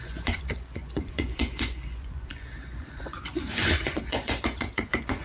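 Irregular clicks and taps of the plastic hose end of a vacuum cleaner being handled while debris is cleared from it, with a short rustle about three and a half seconds in.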